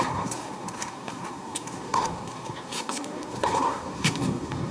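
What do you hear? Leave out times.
Tennis ball struck by racquets in a rally on a hard court.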